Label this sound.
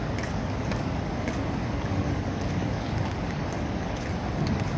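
footsteps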